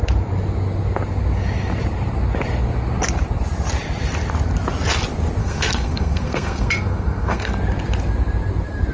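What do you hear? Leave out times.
Wind buffeting the microphone outdoors, a steady low rumble.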